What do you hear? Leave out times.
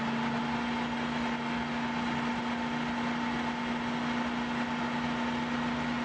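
Electric food processor pulsed several times, its motor spinning up and winding down with each short press.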